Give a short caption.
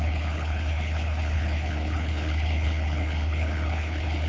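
Diesel engine of a loaded Hino truck labouring up a steep hairpin climb.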